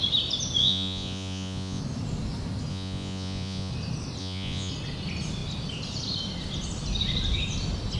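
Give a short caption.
Small birds chirping and singing in two bouts of quick, high notes, over a steady low outdoor rumble.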